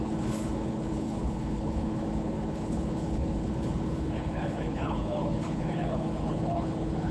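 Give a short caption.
Concrete mixer truck's diesel engine running at a steady speed, an even hum with no change in pitch, during a concrete pour. A few short sharp knocks are heard over it.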